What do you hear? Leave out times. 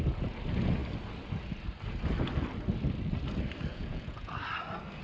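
Rumble and rattle of a mountain bike riding fast down a dirt trail, picked up by a rider-mounted camera, with frequent knocks as it goes over bumps.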